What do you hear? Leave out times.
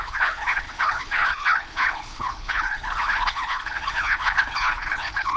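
A flock of wild turkeys calling continuously, many birds overlapping in a dense chatter.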